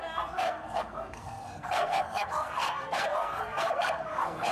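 Scottish terrier barking repeatedly: a quick run of short, sharp yaps, about ten in all, with a pause of roughly a second shortly after the start.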